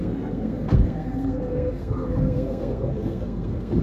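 Voices of people gathered close by, with a wavering sung or drawn-out vocal line, and a single dull thump about a second in.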